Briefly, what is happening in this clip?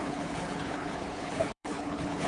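RV furnace blower running steadily, a constant rushing of air with a low hum, as the furnace kicks in and pushes out warm air. The sound cuts out completely for an instant a few times.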